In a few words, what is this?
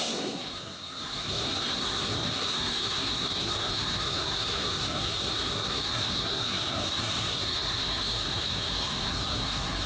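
car engine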